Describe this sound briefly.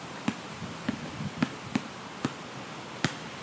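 Basketball dribbled on an outdoor asphalt court.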